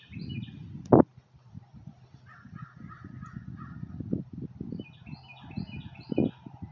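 Wild birds calling in winter woods, a crow among them: a quick run of high notes near the start and again about five seconds in, with a lower series of calls between. A low rumble runs underneath, and one sharp click sounds just before a second in.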